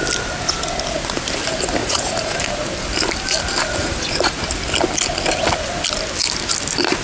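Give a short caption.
A person eating up close, biting and chewing with many crisp crunches and wet mouth clicks.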